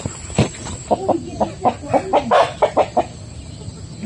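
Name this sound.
chicken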